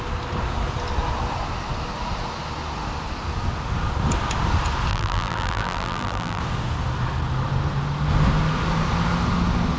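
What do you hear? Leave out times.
Road traffic noise.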